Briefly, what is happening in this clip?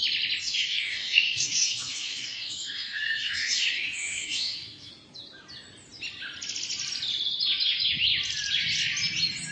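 Many birds chirping at once.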